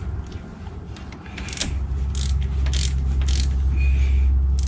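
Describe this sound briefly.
Torque wrench ratcheting in short runs of clicks as rocker cover bolts are snugged down to a first pass of about 25 inch-pounds.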